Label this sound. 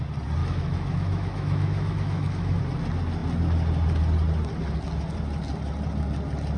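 truck engine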